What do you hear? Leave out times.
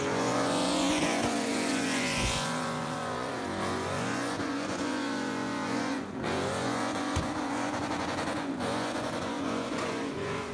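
Toyota Land Cruiser farm truck doing a burnout: its engine is revved hard, the pitch rising and falling again and again, over the squeal and hiss of spinning tyres.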